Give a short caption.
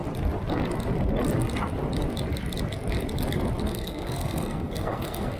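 A bicycle ridden at speed through city streets: a steady rumble of road and rushing air on the microphone, broken by frequent rattles and knocks as the bike goes over bumps.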